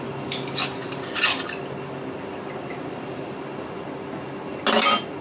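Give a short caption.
Shucking blood clams with an oyster knife over a glass bowl: a few light clicks and scrapes of knife and shell.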